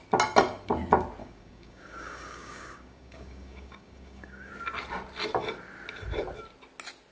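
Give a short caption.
Spoon and fork clinking and scraping against a plate while eating.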